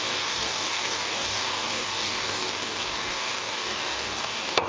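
Minced meat and vegetables sizzling with a steady hiss in a hot frying pan as broth is poured in to deglaze it. One sharp knock near the end.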